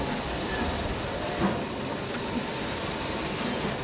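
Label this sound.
roller coaster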